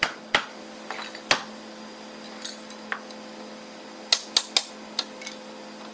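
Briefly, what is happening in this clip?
Hammer striking wood as boards are knocked together into a wooden wardrobe panel: sharp knocks in irregular groups.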